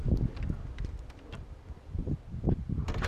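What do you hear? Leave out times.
An exterior house door opened and shut, with a series of sharp knocks and thumps from the latch and the door, over low rumbling on the microphone.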